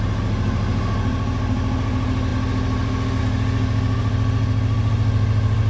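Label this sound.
motorcycle engine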